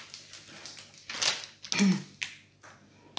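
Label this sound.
plastic wrapping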